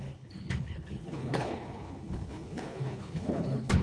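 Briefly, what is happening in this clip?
Squash rally.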